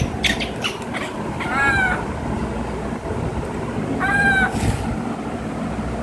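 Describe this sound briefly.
Baby monkey calling.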